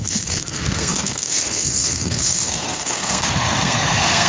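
Wind rumbling unevenly on the microphone, over the steady hiss of surf breaking on the shore.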